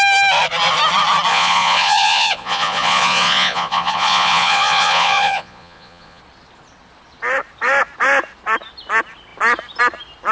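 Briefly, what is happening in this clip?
Domestic geese honking: a run of loud, nasal honks.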